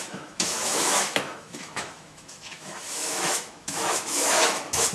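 Woodchip wallpaper being smoothed onto the wall: several separate dry rubbing, swishing strokes of the paper against the wall.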